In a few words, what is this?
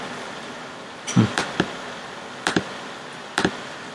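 computer mouse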